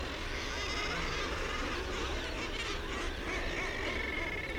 North Sunderland, UK - guillemot colony ...
Staple Island ... Farne Islands ... wall to wall nesting guillemots ... background noise from people ... boats ... cameras etc ... bird calls from kittiwakes ... young guillemots making piping calls ... warm sunny day ... parabolic ...
Seahouses, UK, 28 May 2012, ~12:00